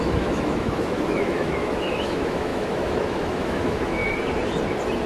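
Steady rushing outdoor background noise with a few short bird chirps.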